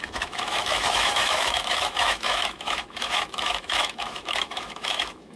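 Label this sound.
computer keyboard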